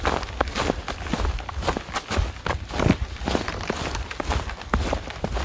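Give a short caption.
Hiker's footsteps on a forest trail: a quick, irregular run of short scuffs and clicks from boots on the ground, over a steady low rumble on the microphone.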